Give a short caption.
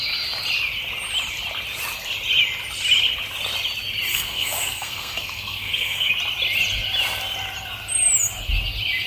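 Natural field recording of a dense chorus of animal calls: many short chirps overlapping without a break, with a few higher whistled calls over them now and then.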